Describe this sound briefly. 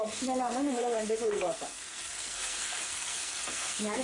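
Chopped vegetables and scrambled egg sizzling in a nonstick wok while a wooden spatula stirs them around the pan.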